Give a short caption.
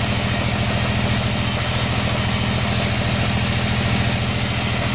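Vertical band saw running steadily while it rips wooden boards into long strips, a constant machine hum under the noise of the blade cutting.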